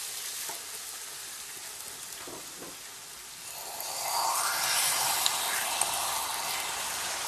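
Hot melted sugar sizzling in a nonstick pan as water is poured into it and bubbles up. The hiss eases off a little, with a few light clicks, then grows louder again about three and a half seconds in as a wooden spatula stirs the mixture.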